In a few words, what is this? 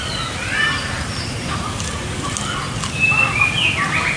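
outdoor ambience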